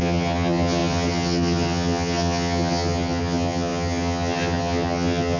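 Steady low rumble with a faint steady hum above it.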